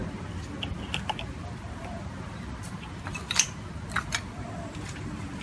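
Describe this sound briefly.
A few light clicks and knocks as small paint cans and caps are handled and set down on a stand.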